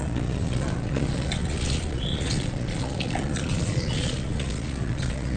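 Fingers squishing and mixing rice with vegetable curry on a steel plate: soft wet squelching with many light clicks of fingertips against the metal, over a steady low hum.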